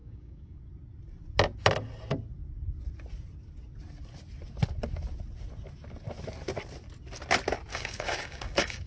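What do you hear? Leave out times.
Irregular clicks, knocks and rustles from fishing gear being handled in a canoe, over a steady low rumble.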